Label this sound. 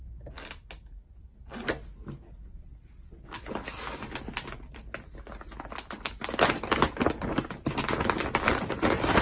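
plastic bag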